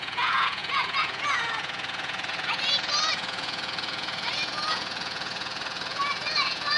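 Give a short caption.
An engine idling steadily.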